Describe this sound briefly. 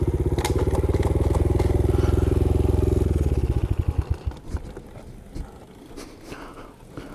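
Honda CRF70 pit bike's small four-stroke single running steadily at low speed.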